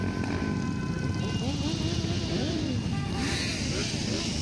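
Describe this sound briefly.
A column of motorcycles riding slowly past one after another, their engines running in a steady rumble.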